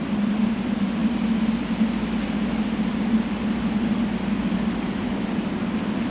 Utena, Lithuania, wind in cell tower
strong wind playing in cell tower